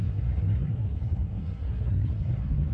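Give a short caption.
Outdoor background noise: a steady, heavy low rumble with faint voices in the background.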